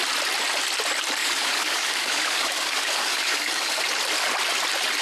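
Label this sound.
stream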